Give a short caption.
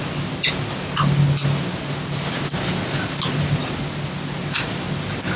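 Small scissors snipping a paper leaf out of its sheet.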